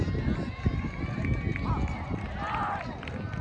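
Wind buffeting the microphone, with distant voices of players calling out on the field, briefly louder about two and a half seconds in.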